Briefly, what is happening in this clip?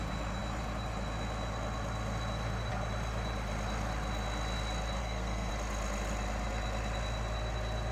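Case IH Steiger 9330 four-wheel-drive tractor's diesel engine running steadily as it pulls a hay merger.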